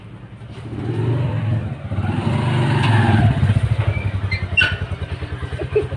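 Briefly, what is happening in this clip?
Small motorcycle engine running at low revs, its beat growing louder as the bike comes close.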